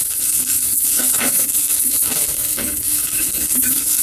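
A wooden spatula stirring sliced onions and greens frying in a little oil in a pan: a steady light sizzle with irregular scraping strokes of the spatula against the pan.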